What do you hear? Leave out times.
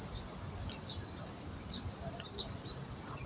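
Steady, high-pitched drone of insects in the trees, with a few faint scattered ticks and a low rumble underneath.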